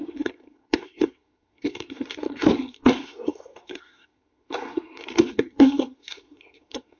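Cardboard shipping box being opened: packing tape slit and the flaps torn and pulled apart, a run of sharp cracks with rustling cardboard between them, the loudest cracks about two and a half and five and a half seconds in.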